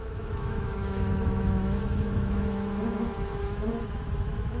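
Honeybees buzzing over an opened hive full of frames: a steady hum of many wingbeats at several overlapping pitches. A lower drone joins about half a second in and drops away a little past halfway.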